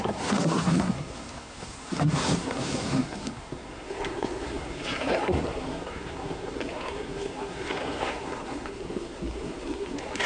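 A canoe being set down at the water's edge with rustling and a sharp knock about two seconds in, then the canoe paddled along a creek: paddle strokes dipping and swishing in the water, with a faint steady hum underneath.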